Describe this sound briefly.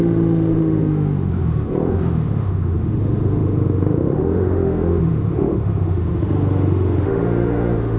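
Suzuki GSX-S150's single-cylinder four-stroke engine running through a loud aftermarket SARP exhaust while riding. Its pitch climbs and drops back again and again, as when the rider accelerates and changes gear.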